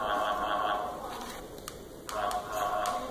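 Small hobby electric motors whirring in two short bursts as they drive a cardboard robot's arms, with a few sharp clicks in between.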